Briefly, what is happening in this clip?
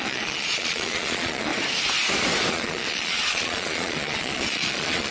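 Mascletà firecrackers going off in a dense, unbroken barrage of rapid bangs.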